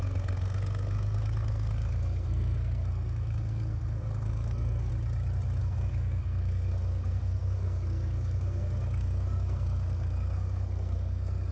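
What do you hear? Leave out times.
1944 Willys Jeep's four-cylinder Go Devil flathead engine running steadily while the jeep drives along a rocky dirt trail.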